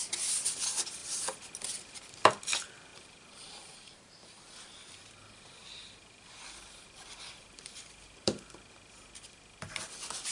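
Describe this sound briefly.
Paper card and cardstock being handled, slid and rubbed on a craft desk while a card is put together.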